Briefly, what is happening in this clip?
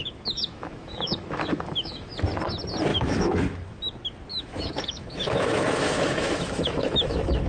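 Baby chicks peeping over and over in short, high cheeps. Scattered knocks and two longer bursts of rustling noise come in among them.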